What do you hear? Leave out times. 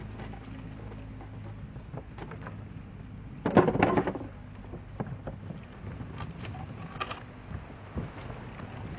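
Small gasoline engine of a wooden longtail boat idling with a steady low hum, under knocks and clatter from someone moving about the hull.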